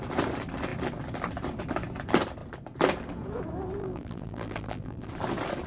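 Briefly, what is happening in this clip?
Plastic Oreo cookie package being opened and handled: irregular crinkling and crackling of the wrapper.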